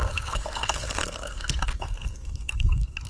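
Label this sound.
water pouring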